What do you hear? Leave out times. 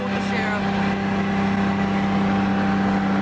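Car engines running at speed on a street, heard from inside a following car: a steady engine drone.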